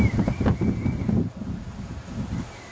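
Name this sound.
wind noise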